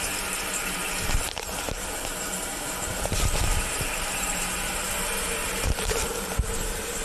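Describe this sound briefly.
Toilet tank refilling.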